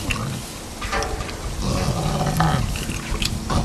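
Chimpanzees vocalizing: a few short, pitched calls in the middle, among scattered clicks and knocks.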